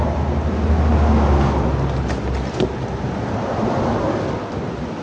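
Steady background noise with a low rumble that fades out after about two seconds, and two faint clicks about halfway through.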